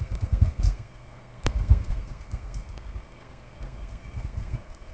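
Typing on a computer keyboard: irregular key clicks with low thuds, and one sharper click about one and a half seconds in.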